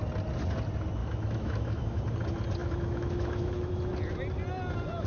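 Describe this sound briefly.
Open-top Test Track ride vehicle running at high speed on the outdoor loop: a steady wind rush and low track rumble.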